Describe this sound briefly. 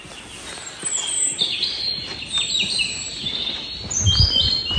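Songbirds singing: runs of quick high chirps and short warbled notes over quiet outdoor background.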